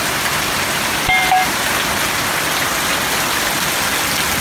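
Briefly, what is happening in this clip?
Heavy rain pouring down in a steady hiss.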